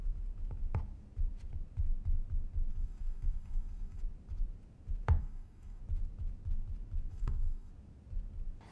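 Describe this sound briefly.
Metal fork tines pricking rolled pizza dough against a wooden board.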